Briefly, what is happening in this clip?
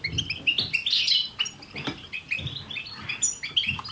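A flock of European goldfinches twittering together: a dense, unbroken chatter of quick high chirps and trills, with sharper call notes mixed in.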